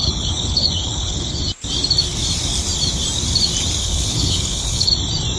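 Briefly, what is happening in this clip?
Steady chirping of crickets.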